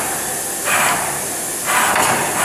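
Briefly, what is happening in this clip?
Blister packaging machine running.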